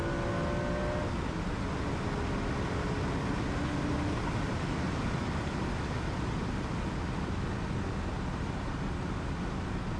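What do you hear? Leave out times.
BMW E46 M3's S54 straight-six, fitted with an Eventuri intake and a Status Gruppe muffler, heard from inside the cabin under hard acceleration.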